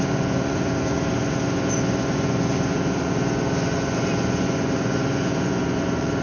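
Boat engine running steadily at a constant pitch, heard from on board, over a steady rushing noise.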